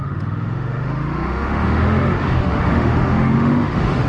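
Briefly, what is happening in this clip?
Moto Guzzi V100 Mandello's 1042 cc liquid-cooled 90° V-twin pulling away from low revs.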